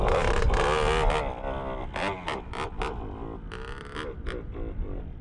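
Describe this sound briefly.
Wind buffeting the microphone while a 20-year-old Kawasaki 60cc two-stroke motocross bike is push-started.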